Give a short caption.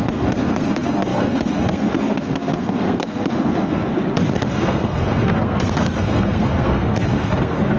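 Aerial fireworks in a professional display.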